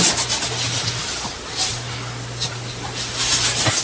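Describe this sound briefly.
Paintbrush bristles swishing over a textured wall as paint is brushed on along the baseboard. The strokes come in a few separate swipes.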